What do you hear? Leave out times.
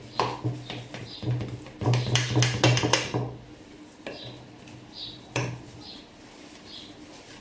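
A long kitchen knife cutting down through layered phyllo baklava rolls in a metal baking tray.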